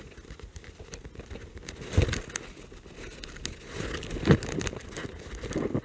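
Outdoor microphone noise with a low rough rumble and scattered clicks, and two louder knocks about two seconds apart, like handling noise on the camera.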